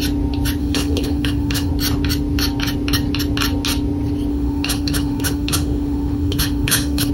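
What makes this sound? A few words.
pastel scraping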